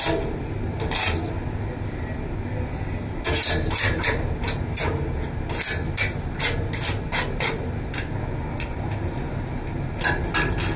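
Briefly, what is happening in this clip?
Short rasping hand strokes against the bars of a metal balcony railing, coming in irregular clusters with pauses between.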